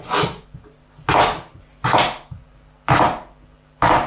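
Kitchen knife slicing a raw potato into wedges on a wooden cutting board: about six separate cuts, roughly one a second, each ending in a knock of the blade on the board.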